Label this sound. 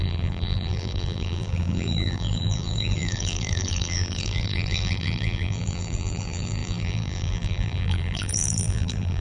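songbird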